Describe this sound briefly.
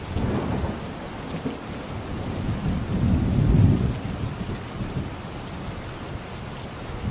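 Steady rainfall hissing.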